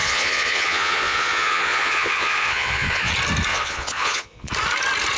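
Toy remote-control bulldozer's small electric motor and gearbox whining steadily as it drives forward along the pool edge. The whine breaks off briefly about three-quarters of the way in, then resumes.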